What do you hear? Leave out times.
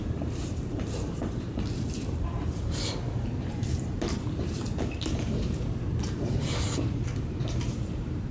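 Fingers squishing and mixing rice with mashed potato-and-bitter-gourd bhorta on a metal plate: soft wet squelches and scattered small clicks, over a steady low hum.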